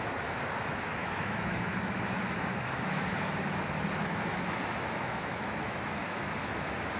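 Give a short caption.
Road traffic: steady noise of vehicles on the road.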